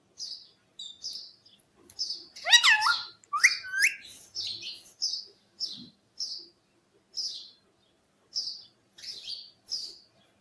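Rose-ringed parakeet (Indian ringneck) giving short, high chirps again and again, with a few louder calls that sweep up and down in pitch about two and a half to three and a half seconds in.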